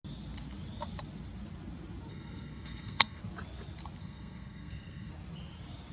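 Outdoor ambience: a steady low rumble with a few faint high chirps, and one sharp click about three seconds in. The sound drops out for a moment at the very start.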